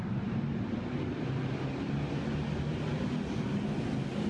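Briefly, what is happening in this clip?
Road traffic echoing inside a concrete road tunnel.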